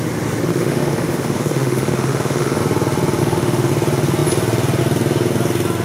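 An engine running steadily as a low drone, growing louder about half a second in and easing off near the end.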